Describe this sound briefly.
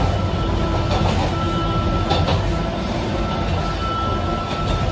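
Interior running noise of a Sangi Railway Hokusei Line narrow-gauge electric car (Mo 275) under way: a steady rumble from the wheels and running gear, with a thin steady high whine and a few faint clicks.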